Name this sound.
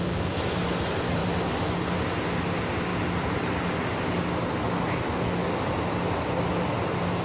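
traffic noise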